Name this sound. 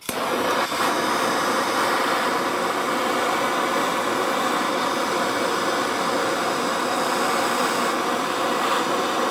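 gas torch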